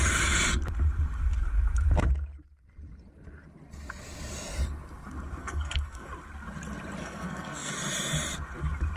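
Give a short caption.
Scuba diver breathing through a regulator underwater.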